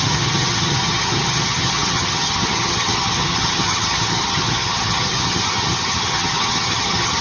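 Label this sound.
frying pan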